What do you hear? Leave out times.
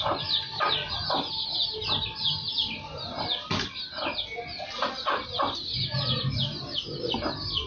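Chickens clucking.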